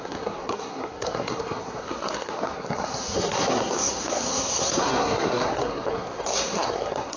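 Fireworks and firecrackers: irregular sharp bangs and pops over a steady crackle and rumble, with a hissing stretch about halfway through.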